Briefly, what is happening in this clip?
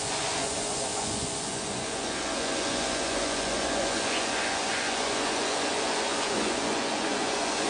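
NESCO high-pressure washer running, its water jet hissing steadily as it sprays a vehicle's body panels, wheel well and tyre.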